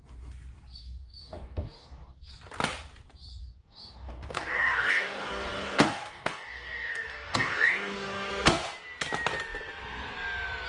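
DeWalt cordless framing nailer driving nails into pressure-treated lumber: twice its motor spins up with a rising whine and then fires with a sharp bang, the motor winding down with a falling tone afterwards. A single wooden knock comes about two and a half seconds in.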